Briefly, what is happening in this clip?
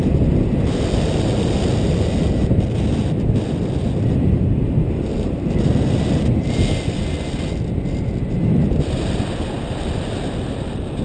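Wind buffeting the microphone of a paraglider harness-mounted camera in flight.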